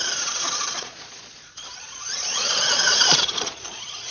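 Electric motor and gear drivetrain of an RC4WD Carbon Assault RC monster truck whining under throttle: the whine fades about a second in, then comes back loud about two seconds in with its pitch rising and falling as the throttle is blipped.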